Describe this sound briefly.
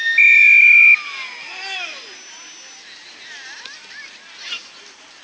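Football ground's siren sounding to start the quarter: it winds up in pitch, holds.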